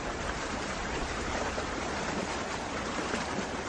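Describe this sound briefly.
Steady rushing water from a boat moving across a lake, its wash running along the hull.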